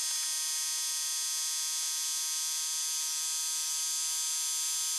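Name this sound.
motor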